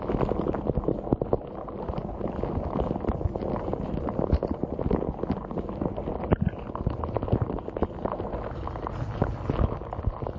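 Dishwasher wash cycle heard from inside the tub: spray-arm water pelting the camera and the dishes in a dense, irregular patter of hits, muffled, over a low steady hum from the circulation pump.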